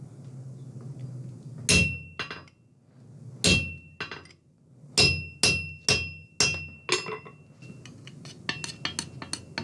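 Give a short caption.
A hand hammer strikes a red-hot 20 mm round steel bar on an anvil, and each blow rings out metallically.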